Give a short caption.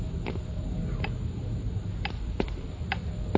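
Scattered light clicks and taps, about eight at irregular intervals, as a blue adjustable rear camber arm and the old factory arm are handled and lined up side by side on pavement, over a steady low outdoor rumble.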